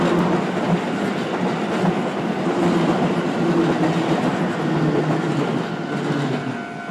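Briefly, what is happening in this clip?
Electric commuter trains passing over a level crossing at speed, wheels clattering over the rail joints.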